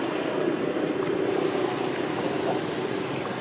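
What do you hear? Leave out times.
Outdoor ambience.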